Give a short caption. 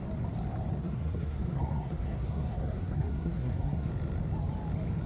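Outdoor undergrowth ambience: a steady high insect drone with a fast pulse over a low rumble of wind or handling on the microphone.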